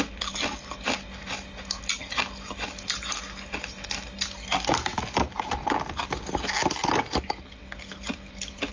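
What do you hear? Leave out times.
Thin, clear ice being bitten and chewed up close: many sharp cracks and crunches in irregular clusters, over a faint steady hum.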